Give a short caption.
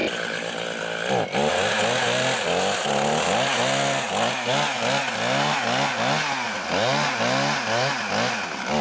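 Chainsaw cutting through the trunk of a small evergreen, its engine pitch rising and falling over and over as the chain bites into the wood.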